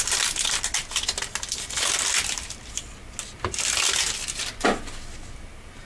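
Foil wrapper of a Panini Prime Racing hobby pack being torn open and crinkled in the hands, with a couple of sharp clicks about four and five seconds in.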